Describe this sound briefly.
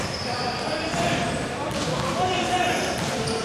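Basketball being dribbled on a hard indoor court, with repeated bounces, short high-pitched sneaker squeaks and players' indistinct calls echoing in a large sports hall.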